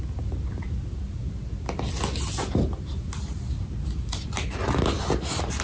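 Paper rustling and soft handling noise as a picture-book page is turned, with one sharp knock about two and a half seconds in, over a low steady hum.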